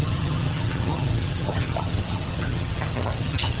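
A man sipping and swallowing water from a glass in a quiet room: a few faint, irregular small clicks over a steady low hum, with a sharper click near the end.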